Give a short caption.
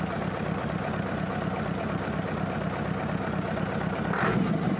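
Mitsubishi 8DC11 V8 diesel engine idling steadily.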